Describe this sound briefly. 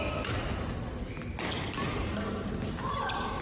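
Badminton rackets striking a shuttlecock during a doubles rally.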